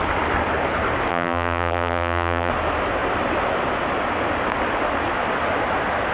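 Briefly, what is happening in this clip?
Shallow, rocky trout stream rushing steadily over stones in riffles.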